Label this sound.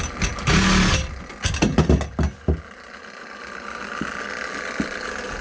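power tool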